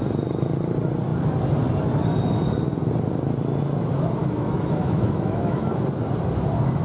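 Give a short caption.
Passenger train rolling slowly along the track into the station: a steady low rumble of wheels on rail.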